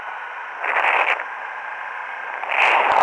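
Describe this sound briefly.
Honda CRF 250L's single-cylinder engine running under a steady rush of riding wind on the microphone, sounding thin and narrow. Four louder gusts of wind buffet the microphone.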